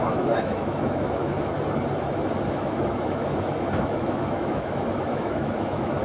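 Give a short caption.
Cabin noise on the upper deck of a moving double-decker bus.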